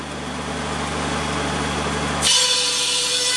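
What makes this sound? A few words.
buzz saw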